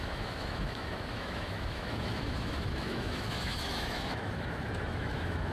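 Gusty wind blowing and buffeting the microphone with a low rumble, a stronger gust hissing about three and a half seconds in and cutting off suddenly.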